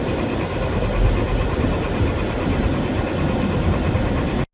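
Steady rumble of car engine and road noise heard from inside the cabin of a moving car. It cuts off abruptly near the end.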